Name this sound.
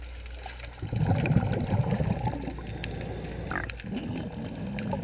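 scuba bubbles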